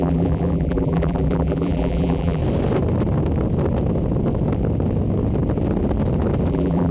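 Freefall wind rushing over a body-worn action camera's microphone: a steady, loud, low buffeting rush with no break.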